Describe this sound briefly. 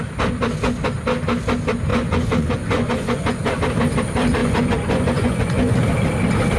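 Narrow-gauge Hunslet 0-4-0 saddle-tank steam locomotive working a train.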